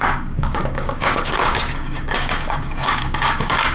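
Wrapping crinkling and tearing in irregular scratchy bursts as a sealed hockey card box is opened by hand.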